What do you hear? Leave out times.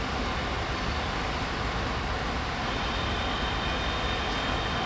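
Diesel freight locomotives approaching slowly, a steady low rumble of engines and train.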